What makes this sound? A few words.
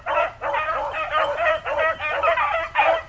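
beagle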